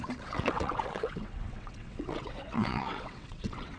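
Kayak paddle strokes dipping and splashing in shallow water, with scattered knocks and clatter in between.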